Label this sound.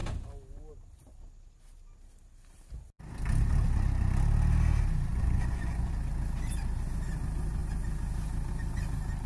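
truck engine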